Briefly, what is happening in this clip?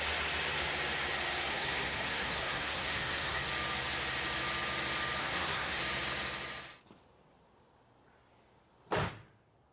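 Audi S8's 5.2-litre V10 cranked by the starter.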